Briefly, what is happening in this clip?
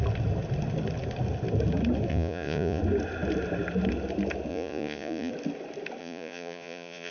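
A scuba diver's regulator exhaling bubbles underwater, in about three long bubbling bursts with quieter pauses between breaths. A steady scatter of sharp clicks runs underneath.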